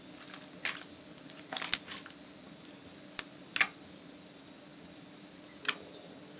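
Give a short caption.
Clear soap-and-water slime pressed and stretched by hand, giving about eight short, sharp pops and clicks at irregular intervals.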